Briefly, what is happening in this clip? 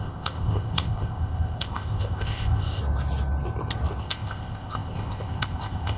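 A person chewing food close to the microphone, with many irregular clicking mouth sounds. Crickets chirr steadily in the background.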